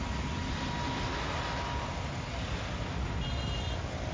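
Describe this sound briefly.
Road traffic rumbling past.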